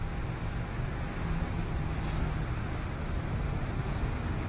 倉前路, 羅東鎮信義里 - At the roadside
At the roadside, Trains traveling through, traffic sound, Birds